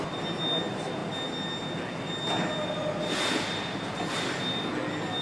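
Car assembly plant ambience: machinery noise with a steady high-pitched whine, and two short hisses a little past the middle.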